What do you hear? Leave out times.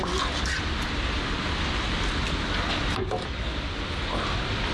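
Steady low rumble of an idling dump truck, with a few short clicks and knocks as the rubber tarp straps are pulled down and hooked.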